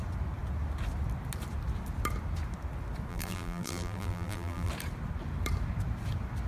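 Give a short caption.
A plastic pickleball being struck with plywood paddles and bouncing on an asphalt court.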